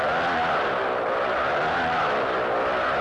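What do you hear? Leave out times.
Motorcycle engine running hard inside a steel-mesh globe of death.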